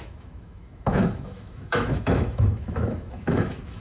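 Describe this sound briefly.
Clunks, knocks and scrapes of gear being unloaded from a box trailer as a wheelbarrow is lifted and pulled down.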